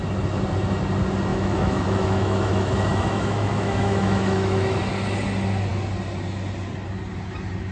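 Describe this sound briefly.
Stoneblower track-maintenance machine passing close by at low speed, its diesel engine humming steadily with rail noise.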